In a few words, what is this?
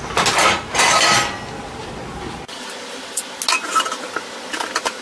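spoon and bowl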